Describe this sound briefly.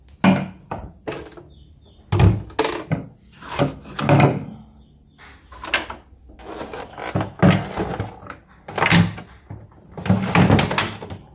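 Irregular knocks and thuds, about a dozen, as things are handled and set down on a wooden workbench.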